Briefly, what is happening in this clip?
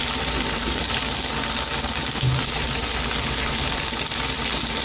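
Chicken pieces coated in potato starch frying in mayonnaise in a non-stick frying pan.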